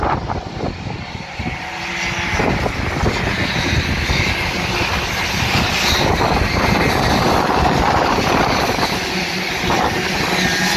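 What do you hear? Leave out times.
Engines of several racing karts passing on the circuit, revving up and down, swelling as the karts come close and fading as they pull away.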